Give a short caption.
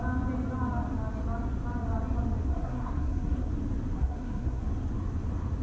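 Steady low hum inside a stopped E257-series train car.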